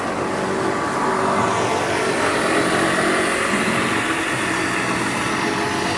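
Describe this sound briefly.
An engine running with a steady, even hum.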